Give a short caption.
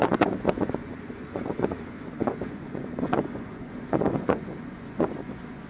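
Wind buffeting a phone's microphone through an open car window, coming in irregular gusts. Beneath it runs the steady low road noise of the moving car.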